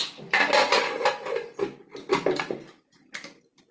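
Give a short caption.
Water poured into a black iron wok.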